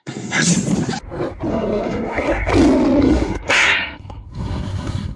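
A quick run of about seven short beeps, then, a second or so in, dinosaur roars from the fake dinosaur head: several long, rough roars and growls, loudest just past the middle.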